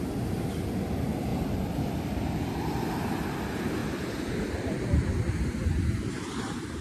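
Wind buffeting the microphone with a steady low rumble, over the wash of sea surf. The rumble gusts stronger about two-thirds of the way through.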